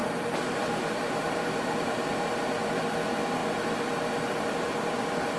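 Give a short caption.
Steady room tone.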